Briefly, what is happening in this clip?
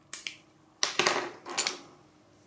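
Fountain pen nib scratching faintly across Fabriano Ecoqua 90 g/m² paper while writing, in stretches with short pauses.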